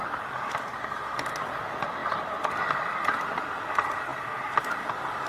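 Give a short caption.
G-gauge model train rolling along garden railway track, heard from the wagon it pushes: a steady whirring hum from the wheels and drive, with many irregular sharp clicks from the wheels on the rails.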